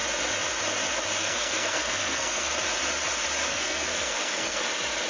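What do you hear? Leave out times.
Giant flowerpot ground-fountain firework burning, spraying sparks with a steady, loud hiss.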